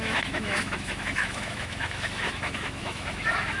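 A husky on a leash panting close by, in short breathy bursts.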